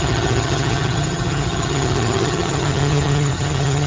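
Ursus C-360 tractor's four-cylinder diesel engine running steadily on a dynamometer, with a slight shift in pitch about two seconds in, while it smokes heavily from the exhaust.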